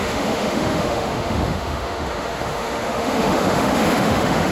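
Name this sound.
ocean waves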